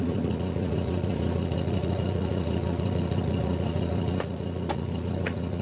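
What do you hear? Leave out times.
Seat Toledo VR5 2.3 10-valve five-cylinder engine's exhaust.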